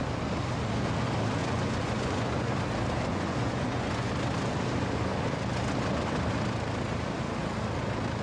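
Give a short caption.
Several B-29 Superfortress 18-cylinder air-cooled radial piston engines (Wright R-3350s) running with their propellers turning. It is a loud, steady, deep drone that swells slightly a few times.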